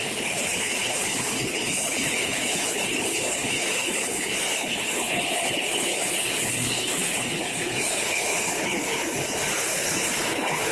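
Jet engines of a Boeing 777 on the runway for takeoff: a steady roar that holds level throughout.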